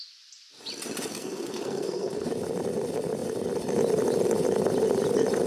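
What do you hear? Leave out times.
Aluminium moka pot gurgling and sputtering as the brewed coffee is forced up into the top chamber.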